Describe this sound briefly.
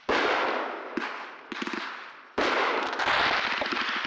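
Consumer aerial fireworks going off in quick succession, with sharp bangs and dense crackling. Two long whistles fall steadily in pitch.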